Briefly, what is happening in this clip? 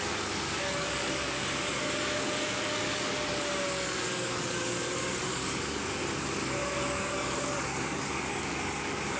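Farm tractor's diesel engine running hard under heavy load, pulling a trailer out of deep mud, its pitch wavering slightly as it strains.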